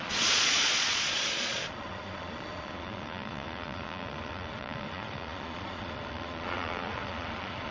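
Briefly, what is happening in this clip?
Turbo ring inspection machine running with a steady mechanical hum carrying a few fixed tones.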